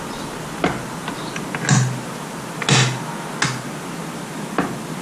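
A handful of sharp clicks, about one a second and the loudest two near the middle, as metal parts are pressed and rocked in the opened Tuff Torq K66 hydrostatic transmission case.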